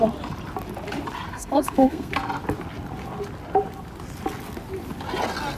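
Long wooden paddle stirring and scraping rice in a large cast-iron pot, with a few scattered knocks, under faint background voices.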